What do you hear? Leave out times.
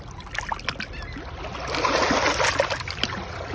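Small lake waves washing in over loose flat stones and draining back between them.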